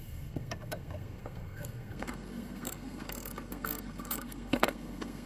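Ratchet socket wrench clicking and metal clinking while a bolt is worked loose: a few clicks early, then an irregular flurry of clicks, with the sharpest knock about four and a half seconds in.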